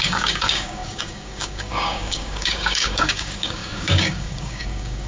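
Electrical tape being pulled off its roll and wrapped around the cut end of a steel cable: irregular crackles and clicks, with a dull knock about four seconds in.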